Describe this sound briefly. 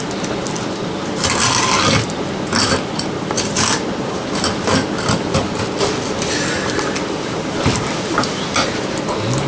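Kitchen knife cutting a sea bream into fillets on a wooden cutting board: scattered soft scrapes and small clicks as the blade works along the backbone and taps the board.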